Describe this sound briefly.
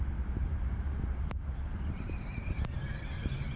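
Outdoor ambience with a steady low rumble.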